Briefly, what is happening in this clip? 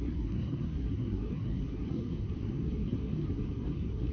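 Jet airliner cabin noise heard from a window seat over the wing during descent.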